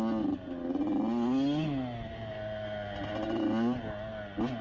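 Two-stroke off-road engine revving, its pitch climbing and dropping several times as the throttle is opened and closed, with a short blip near the end.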